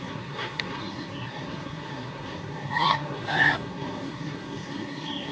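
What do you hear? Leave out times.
Baby macaque crying.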